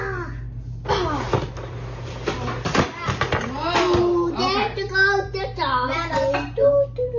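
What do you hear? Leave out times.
Young children's voices making wordless cries and squeals, high and wavering in pitch.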